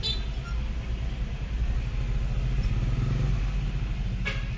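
Street traffic of motorcycles and cars, their engines making a steady low rumble. A short sharp sound comes just after the start and another near the end.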